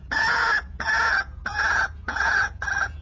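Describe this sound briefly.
White-breasted waterhen (ruak-ruak) calling in a recorded lure call.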